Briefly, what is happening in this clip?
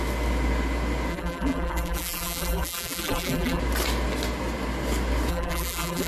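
Clear plastic packaging crinkling and rustling in irregular bursts as wireless headphones are unwrapped and handled, with small knocks of the headset, over a steady low hum.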